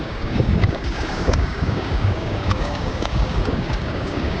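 Wind noise on the microphone over ocean surf, with a few light clicks.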